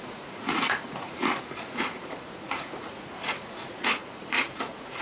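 Metal fork clicking and scraping in a black plastic microwave-dinner tray as food is scooped up: a run of short, faint scrapes about every half second to second, starting about half a second in.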